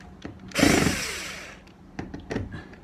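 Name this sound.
cordless drill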